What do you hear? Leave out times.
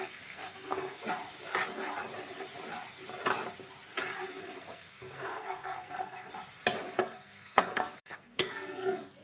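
Tomato-masala gravy sizzling in oil in a kadhai while a spatula stirs it, with irregular scrapes and taps of the spatula against the pan. The spiced tomato puree is being cooked down in the oil.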